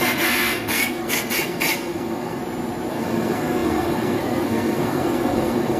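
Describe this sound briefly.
Blowing machine running with a steady drone.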